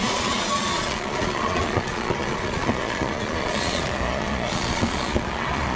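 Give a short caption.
Narrow-gauge steam locomotive Russell, a Hunslet 2-6-2 tank engine, running past with its train of carriages, growing louder as it approaches.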